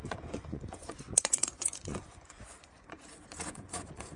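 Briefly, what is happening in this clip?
Irregular small metallic clicks and clinks as an 8mm socket is turned by hand and drawn off a bumper fixing bolt, with rubbing and handling noise underneath.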